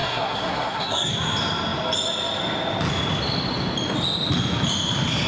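A basketball bouncing on a hardwood gym floor while sneakers squeak in a string of high, drawn-out squeals as players run the court, echoing in the large gym.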